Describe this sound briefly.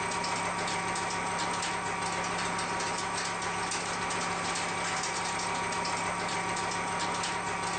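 Seco 335.25 disc milling cutter, 125 mm across, face milling a block of C45 carbon steel: a steady cutting hum with several held pitched tones and a dense crackle of chips breaking off.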